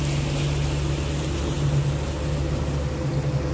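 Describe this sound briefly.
Small motorboat's engine running steadily under way, a constant low drone with the rush of wind and water over it.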